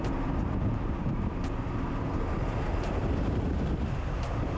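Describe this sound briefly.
Ultralight trike's engine running under a heavy rush of wind on an open-air microphone through the approach and landing rollout, its pitch shifting as the throttle changes.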